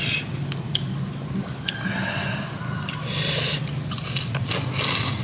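Close eating sounds: a person biting into and chewing a fresh lettuce wrap of grilled squid, in four crisp, crunchy bursts with a few sharp clicks, over a steady low hum.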